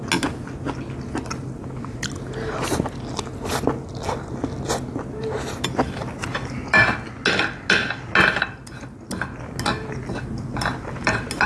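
Close-up chewing and crunching of a mouthful of stir-fried instant noodles with kimchi: a steady run of short mouth clicks, with a few louder crunches about seven to eight and a half seconds in.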